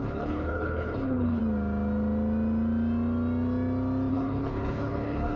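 2001 Ford F-150 SVT Lightning's supercharged 5.4-litre V8 at full throttle on a timed eighth-mile run, heard from inside the cab. The engine pitch climbs, drops at an upshift about a second in, then climbs steadily again in the next gear.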